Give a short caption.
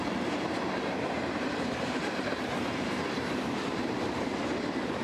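Freight cars of a mixed manifest train rolling past at close range, steel wheels on rail, the sound steady and unbroken.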